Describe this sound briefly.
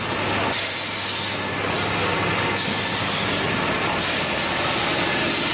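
Automatic sleeve shrink-wrapping machine running: a steady hiss and whir with a low hum underneath, broken by irregular clicks and knocks from its conveyor and sealing mechanism.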